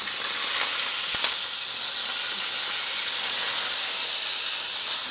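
Large beef steak sizzling steadily as it sears in hot ghee in a pan. A single sharp knock comes about a second in.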